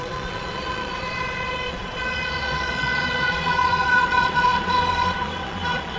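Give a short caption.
Traffic jam.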